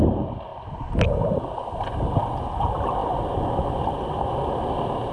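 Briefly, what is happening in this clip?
Muffled underwater rushing and churning of water against a camera housing as snorkelers swim, with a steady hum throughout.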